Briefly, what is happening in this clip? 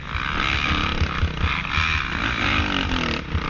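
2013 Suzuki RM-Z450 motocross bike's four-stroke single-cylinder engine under hard riding: revving up and dropping back again and again as the throttle opens and closes through the track.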